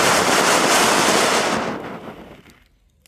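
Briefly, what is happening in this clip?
Ground fountain firework spraying sparks: a loud, steady hissing rush with a fine crackle.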